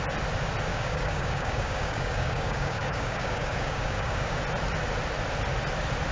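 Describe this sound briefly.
Boeing 747-400 cabin noise in cruise: a steady, unbroken rush of airflow and engine noise with a low rumble underneath.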